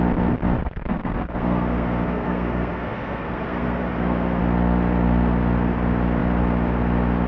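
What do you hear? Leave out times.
Electric motor and propeller of a small FPV racing wing droning steadily in flight, heard through the onboard audio.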